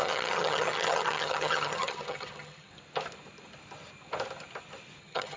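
Rear wheel of a Hero Splendor spun by hand, its freshly tightened drive chain running over the sprockets with a rapid whirring clatter that fades as the wheel slows. A few faint knocks follow.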